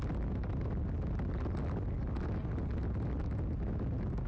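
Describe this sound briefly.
Steady, loud, low rumble of wind and road noise inside a car travelling at highway speed.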